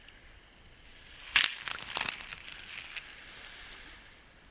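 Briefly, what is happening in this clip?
Small surf waves breaking at the water's edge close to the microphone.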